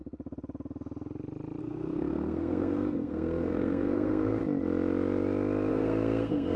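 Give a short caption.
Suzuki DR-Z400SM's single-cylinder four-stroke engine accelerating hard from low revs, its pitch climbing through the gears with four quick upshifts, each a brief dip before the revs rise again.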